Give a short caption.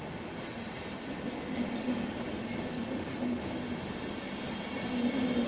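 Intercity coaches hauled by a DB Class 120 electric locomotive rolling out over the station tracks: a steady rumble of wheels on rail with a low drone that swells a few times.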